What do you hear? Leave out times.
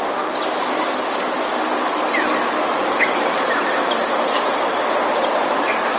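Outdoor ambience of a steady insect drone, crickets or similar, in several high, even-pitched bands over a constant background hum.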